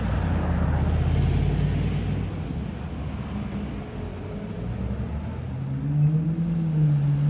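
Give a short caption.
Cars driving past in city traffic, engines and tyre noise.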